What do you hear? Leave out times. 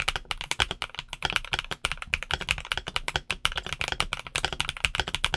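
Steady, fast typing on a stock Keydous NJ98 mechanical keyboard with Kailh Taro Ice Cream Pro switches and PBT OEM-profile keycaps: a dense, unbroken run of key presses.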